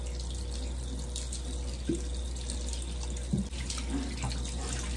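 Water running steadily from a wall tap into a sink and over hair being rinsed under it, with a couple of brief soft knocks.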